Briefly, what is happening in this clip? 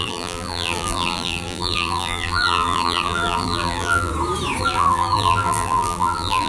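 Chickens clucking over a chorus of caged zebra doves (perkutut) cooing.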